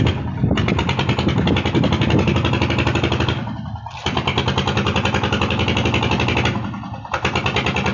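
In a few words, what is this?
diesel engine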